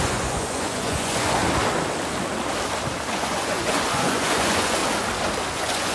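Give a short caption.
Small sea waves washing and breaking against a rocky shoreline, a steady rush that swells and eases, with wind buffeting the microphone.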